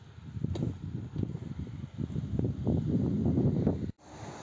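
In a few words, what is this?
wind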